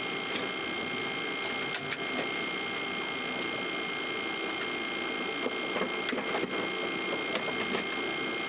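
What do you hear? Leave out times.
Steady airliner cockpit noise while taxiing: an even hiss of air and fans with several steady whining tones from the idling jet engines and systems, and a few faint clicks.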